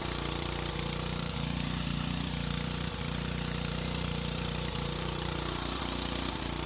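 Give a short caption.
Pressure washer running steadily, its pump humming under a dense hiss of water jets from an undercarriage cleaner spraying onto the pavement.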